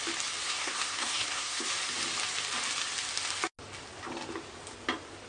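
Small prawns and sliced onions sizzling in hot oil in a pan, stirred with a wooden spatula. The sizzle drops off suddenly about three and a half seconds in and carries on quieter.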